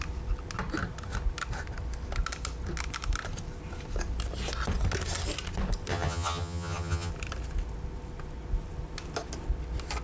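A camera body and its metal rigging plates being handled by hand: irregular small clicks, taps and light scrapes of metal and plastic parts, with a sharper click about five and a half seconds in.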